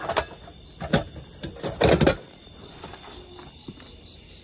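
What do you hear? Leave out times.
Crickets trilling at a steady high pitch over the low, steady whir of a heat pump's outdoor unit with its condenser fan running.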